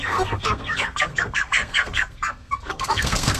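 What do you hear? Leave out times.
A trailer-load of broiler chickens clucking and squawking without a break, with frequent short knocks and flapping as birds are handled into plastic transport crates.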